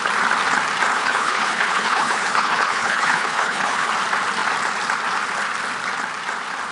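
Audience applauding in a hall, swelling quickly at the start, holding steady, then starting to die down near the end.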